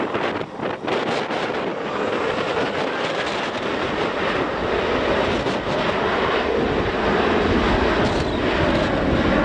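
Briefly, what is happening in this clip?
Jet airliner passing close by.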